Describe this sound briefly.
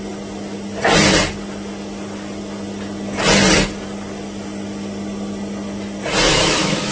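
Steady hum of a Juki industrial sewing machine's motor.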